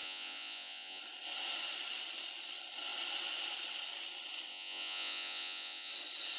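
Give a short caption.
Oster Prima Latte espresso machine blowing steam from its steam outlet.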